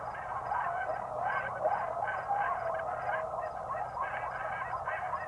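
A dense chorus of many animals calling at once: overlapping calls that waver up and down in pitch, pulsing in quick groups without a break.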